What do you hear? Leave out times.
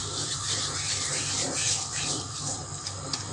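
Dried thyme being crumbled between two palms rubbed briskly together.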